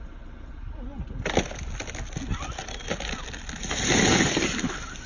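Large dead tree cracking, splintering and crashing to the ground as an elephant pushes it over. The crash of trunk and branches is loudest about three and a half seconds in, then dies away.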